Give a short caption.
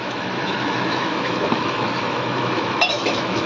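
Metal spatula stirring pakoras into kadhi in a steel kadai, with a few sharp clinks of the spatula against the pan over a steady hiss.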